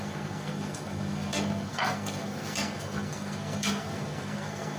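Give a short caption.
A pot of fish curry bubbling on a gas burner turned to full flame, with a steady low hum.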